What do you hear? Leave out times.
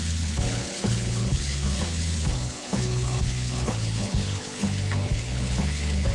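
Vegetables sizzling in hot oil in a nonstick wok as they are stir-fried, the spatula stirring them through the pan. The sizzle is a steady hiss throughout.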